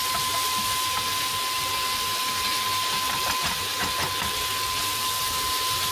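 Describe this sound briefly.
Diced chicken and onion sizzling steadily in a nonstick frying pan.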